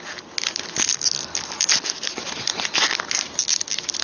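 Pokémon trading-card booster pack wrapper crinkling and being torn open by hand: a dense, irregular run of sharp crackles.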